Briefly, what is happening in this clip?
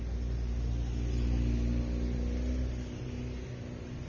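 Road traffic by the riverside road.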